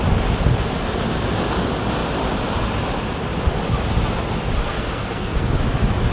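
Sea waves breaking and rushing in foam over a shingle beach, a steady surf wash. Wind buffets the microphone in low rumbles at the start and again near the end.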